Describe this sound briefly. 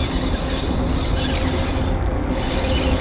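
2000-series spinning reel being cranked at a steady pace, winding in line on a light jig: an even mechanical whirr under a steady background hiss.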